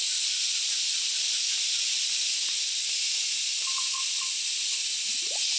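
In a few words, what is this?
hiss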